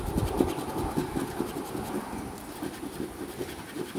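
A coin scratching the coating off a paper scratch-off lottery ticket in quick, repeated short scrapes.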